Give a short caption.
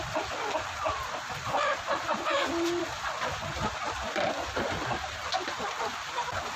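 Chickens, hens and roosters, clucking as they feed, with short calls scattered through and a few sharp sounds.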